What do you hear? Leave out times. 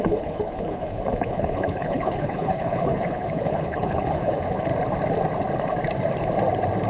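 Underwater sound of a scuba dive: a steady low rush and gurgle of water.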